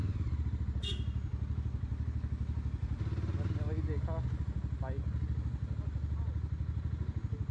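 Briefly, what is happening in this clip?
Mahindra Mojo's 295 cc single-cylinder engine running steadily while the bike is ridden slowly, its exhaust pulsing fast and evenly.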